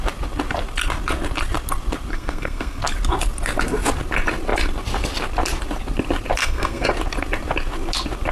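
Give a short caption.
Close-miked biting and chewing of chocolate-coated ice cream bars: the hard chocolate shell crackles and crunches with each bite, amid a steady run of small crackles.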